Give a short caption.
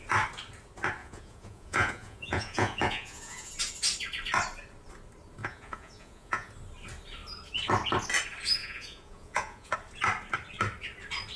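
A knife cutting through soft baked börek and repeatedly clicking and scraping against the glass pie dish, in many irregular sharp taps. Birds chirp now and then in the background.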